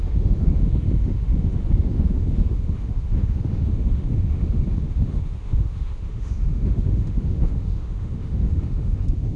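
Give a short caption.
Wind buffeting the camera microphone.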